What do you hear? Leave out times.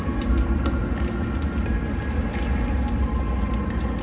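An engine running steadily with a low rumble, with a few light clicks and knocks over it.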